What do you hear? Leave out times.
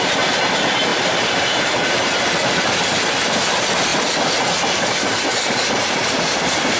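Long broad-gauge freight train of open wagons rolling past close by, a steady clatter and rumble of wagon wheels on the rails.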